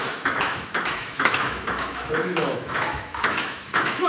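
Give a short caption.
Table tennis balls clicking off bats and tables in quick, irregular succession, from rallies at several tables at once, with indistinct voices in the background.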